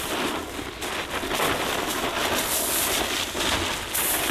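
Whole shelled corn pouring from a bag onto dry leaves and bare ground: a steady stream of falling kernels, with a couple of louder moments, about a third of the way in and near the end.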